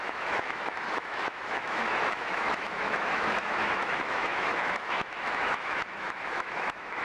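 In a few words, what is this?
applause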